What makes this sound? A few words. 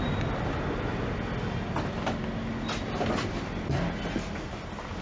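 street ambience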